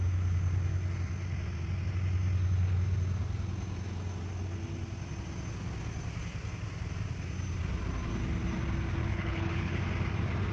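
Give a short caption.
Ship's engine room with diesel machinery running.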